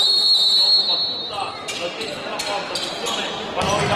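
A referee's whistle blown once for about a second, then a run of sharp knocks of the futsal ball and players' feet on the hall's court floor as play restarts.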